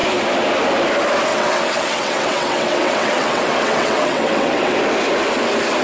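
The V8 engines of NASCAR Cup stock cars racing past on the track, a loud, steady roar of the field that does not let up.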